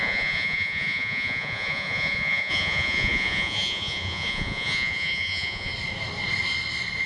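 Thunderbirds F-16 Fighting Falcon jet engines whining at taxi power as the jets roll past. A steady, loud high-pitched whine rises slightly at first and then holds, over a low rumble.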